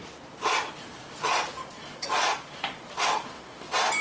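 A person breathing out hard in rhythm during fast cardio exercise: four short, forceful exhalations about a second apart, with faint clicks between them.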